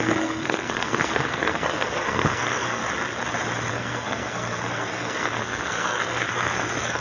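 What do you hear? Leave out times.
Heavy monsoon rain pouring onto a flooded street, a steady dense hiss of drops striking standing water.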